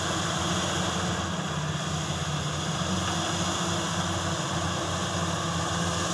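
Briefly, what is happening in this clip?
Crawler bulldozer's diesel engine running steadily under load as it pushes soil.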